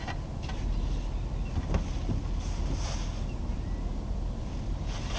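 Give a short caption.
Steady wind and water noise around a small aluminium fishing boat, with scattered knocks and splashes while a large blue catfish is fought at the side of the boat.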